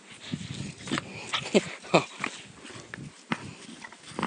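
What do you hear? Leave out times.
Blue-nose pit bull puppy playing with a rubber football: scattered knocks and scuffs from mouth and paws on the ball.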